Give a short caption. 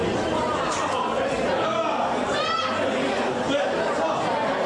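Indistinct chatter of many voices talking at once, with no single clear speaker.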